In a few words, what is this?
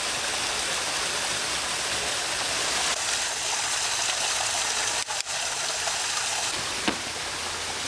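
waterfall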